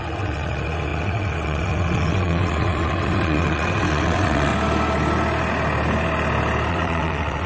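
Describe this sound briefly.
Farmtrac 45 tractor's three-cylinder diesel engine running steadily under load while pulling a nine-tine cultivator through the soil.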